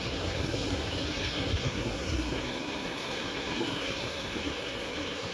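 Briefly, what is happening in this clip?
Steady whine and rush of a jet turbine running at low power, with wind buffeting the microphone.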